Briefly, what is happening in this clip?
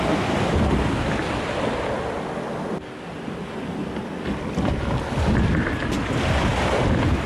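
Sea surf washing in with wind buffeting the microphone in irregular low rumbling gusts.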